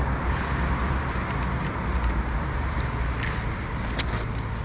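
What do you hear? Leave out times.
Road traffic going by.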